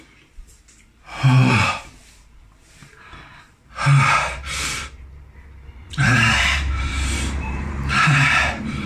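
A man gasping and breathing hard through his mouth, about five loud gasping breaths with some voice in them, spaced a second or two apart. They are his reaction to the burning heat of Carolina Reaper chilli peanuts.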